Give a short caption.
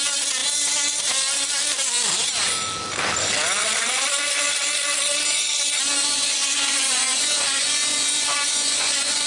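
Ryobi oscillating multi-tool running steadily with a high whine, its blade scraping old concrete off stone flagstones and out of the joints between them.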